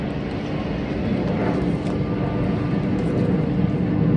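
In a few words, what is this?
engine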